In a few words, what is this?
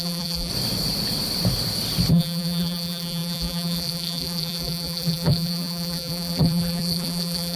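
fireworks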